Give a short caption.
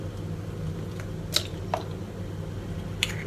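Eggshells being tapped and cracked against the rim of a plastic mixing bowl: three separate sharp clicks.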